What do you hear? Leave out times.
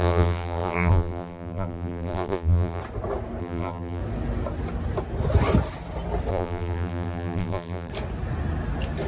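Honda Komame F220 mini-cultivator being pull-started by its recoil starter.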